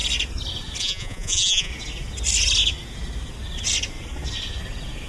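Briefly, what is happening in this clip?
House sparrows chirping.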